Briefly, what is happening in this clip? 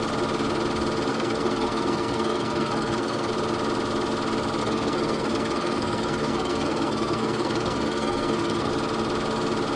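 Steady mechanical whirr and clatter of a film projector running, with constant tones over a hiss that never change; it is not the racing cars, since the 8 mm film has no sound of its own.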